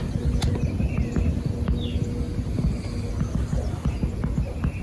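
Near-quiet field ambience: scattered light clicks and knocks of a phone being handled, with a few faint, short, distant bird calls.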